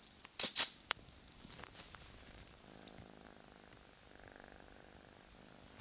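British Shorthair kitten purring, with two sharp clicks about half a second in that are the loudest sounds.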